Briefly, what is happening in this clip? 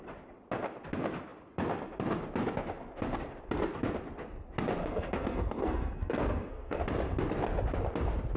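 Fireworks display.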